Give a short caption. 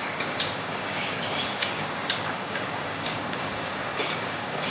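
Close-up eating sounds: instant noodles being slurped off a fork and chewed, in short irregular bursts, with a fork now and then clinking against a steel plate.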